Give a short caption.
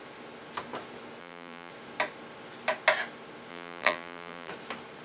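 Metal spoon clinking and scraping against a metal baking pan while spreading tomato sauce over ground beef: about ten sharp, irregular clicks.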